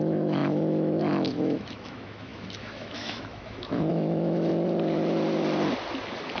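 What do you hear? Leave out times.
Brown tabby cat growling over a fish it is guarding.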